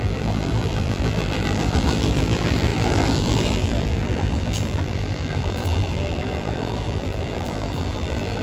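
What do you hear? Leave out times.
Double-stack intermodal well cars of a freight train rolling past.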